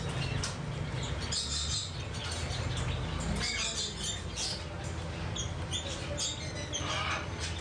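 Parrots squawking in short, high calls, one every second or so, over a steady low hum.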